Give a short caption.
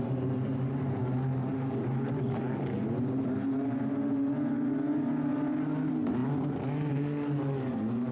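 Several wingless sprint cars' engines running together at part throttle, their notes rising and falling, as the field circulates slowly under caution before a restart.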